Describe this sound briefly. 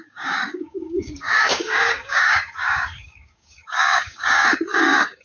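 Fantail pigeons cooing: repeated low coos throughout, with louder, higher-pitched bird calls breaking in several times.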